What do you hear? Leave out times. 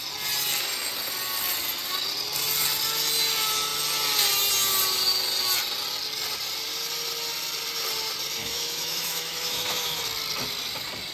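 A power tool sawing steadily, its motor pitch wavering up and down as it works under load.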